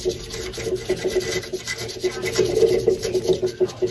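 Green felt-tip marker scrubbing back and forth over a slab of Model Magic modelling compound, colouring it in quick, faint strokes.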